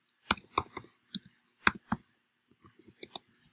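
Typing on a computer keyboard: an irregular run of sharp key clicks, quickening into a faster flurry near the end.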